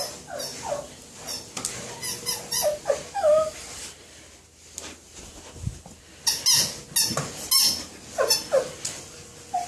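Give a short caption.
A rubber squeaker toy squeezed over and over in a small dog's jaws as it chews and carries it: a run of short, sharp squeaks, some falling in pitch.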